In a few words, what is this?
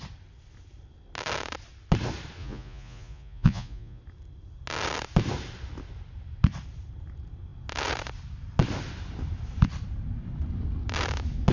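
firework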